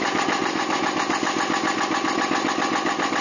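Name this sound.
diesel engine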